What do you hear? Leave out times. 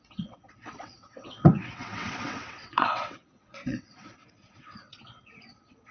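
Close-up eating by hand: scattered chewing and mouth-smacking sounds.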